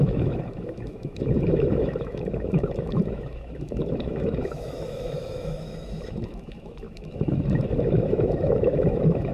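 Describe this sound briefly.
Underwater sound of scuba diving: a muffled, continuous gurgling rush of water and breathing.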